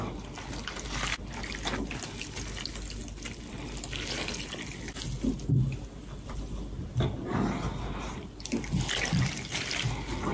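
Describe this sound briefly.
Hands squeezing soaked banana blossom, wringing out its soaking water, with faint, irregular drips and splashes.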